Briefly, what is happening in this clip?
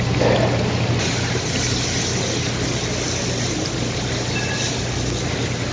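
Water pouring and splashing over a basket of live spoon worms in a seafood tank, with a steady low hum underneath.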